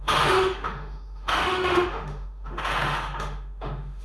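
Ratchet on the warp beam of a 48-inch rigid heddle loom clicking as the beam is wound on, in four bursts of clicking a little over a second apart, one per turn of the handle.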